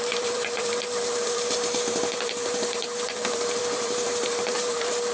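Raw ground beef frying on onions and bell peppers in a hot skillet, with a steady sizzle. A spatula scrapes and taps the pan at irregular moments as it breaks the meat apart.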